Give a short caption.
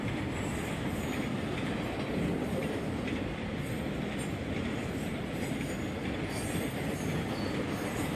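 Union Pacific manifest freight train's auto rack cars rolling past close by: the steady noise of steel wheels on the rails, with brief faint high squeaks now and then.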